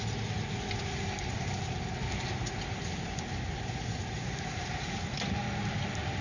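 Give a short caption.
Inside a car's cabin as it creeps forward at low speed: a steady low engine and road hum.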